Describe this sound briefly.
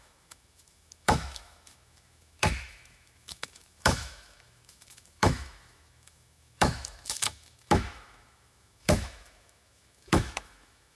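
Axe chopping into a thin fallen log.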